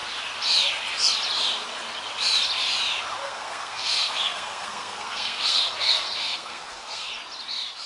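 Birds chirping in short, repeated falling calls about every second, over a steady background hiss; the sound fades out shortly before the end.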